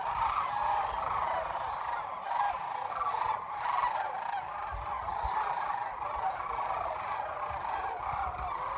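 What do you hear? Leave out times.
A large flock of sandhill cranes calling in flight as they come in to roost: a dense, continuous chorus of many overlapping calls.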